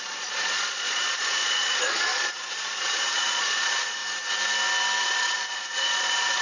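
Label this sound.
table saw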